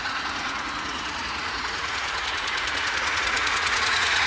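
LNER A4 streamlined steam locomotive approaching at speed, its rapid exhaust beats growing steadily louder as it nears.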